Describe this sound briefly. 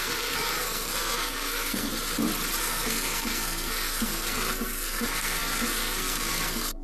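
Tap water running onto green onions in a stainless steel colander in a sink, with light knocks as a hand turns the onions over to wash them.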